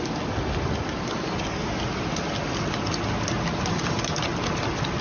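A pug's claws clicking on wooden boardwalk planks as it trots closer: irregular light ticks that come more often from about halfway through, over a steady background hiss.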